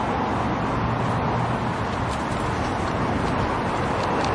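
Steady rushing roar of nearby road traffic with a low rumble underneath.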